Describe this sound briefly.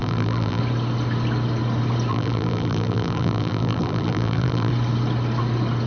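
Reef aquarium water trickling and splashing over a steady low pump hum.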